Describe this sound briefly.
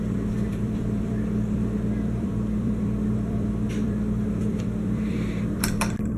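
Encon Casanova ceiling fan running with a steady motor hum.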